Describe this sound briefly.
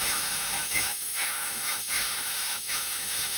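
Pneumatic cut-off tool with a small abrasive wheel grinding through the sheet-steel inner panel of a 1999 Ford F-150 driver door: a steady high hiss of air and wheel on metal.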